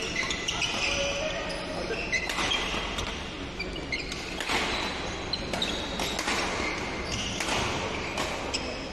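Badminton doubles play: a string of sharp, irregularly spaced racket hits on the shuttlecock, with shoes squeaking briefly on the court floor.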